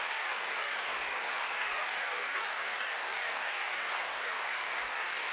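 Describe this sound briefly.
A large audience applauding: dense, steady clapping that holds at an even level.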